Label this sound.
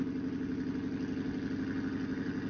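car engine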